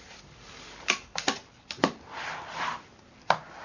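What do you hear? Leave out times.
A hand scraper dragged in separate strokes across wooden flooring, scraping off wet wax stripper and the old wax it has loosened.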